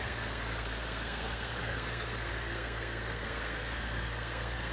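Flood-water pump engine running steadily, with water gushing from its discharge pipe onto the flooded pavement.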